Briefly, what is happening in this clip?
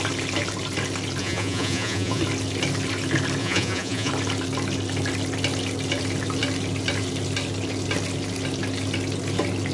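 Half a chicken deep-frying in hot oil in a stainless pot: a steady sizzle with dense crackling, while hot oil is spooned over the top. A steady low hum runs underneath.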